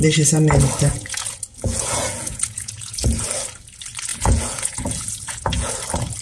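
Two wooden spoons tossing fettuccine in a loose, creamy butter-and-parmesan sauce in a frying pan: irregular wet stirring sounds with a few knocks of the spoons against the pan.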